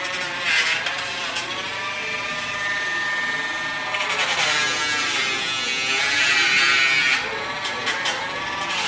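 Dremel rotary tool grinding a dog's nails. Its electric motor whirs with a pitch that repeatedly dips and recovers as the grinding bit bears on the nail.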